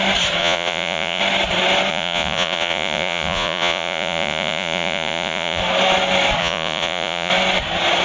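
Dodge Caliber SRT-4's turbocharged 2.4-litre four-cylinder held at steady high revs during a front-wheel burnout, the front tyres spinning and squealing on the pavement, with brief dips in the revs.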